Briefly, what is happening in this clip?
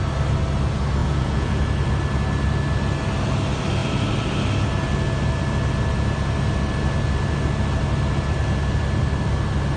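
Helicopter cabin noise in flight: a loud, steady low drone from the rotor and engine, with a thin, steady high whine over it.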